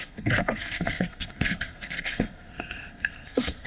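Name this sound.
metal clicks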